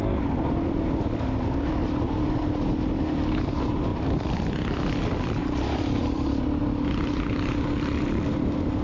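Off-road motorcycle engine running at a steady cruising pitch while being ridden along a dirt track, heard from on the bike itself.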